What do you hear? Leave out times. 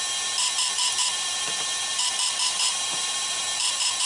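DJI Phantom 3 quadcopter beeping while it installs a battery firmware update.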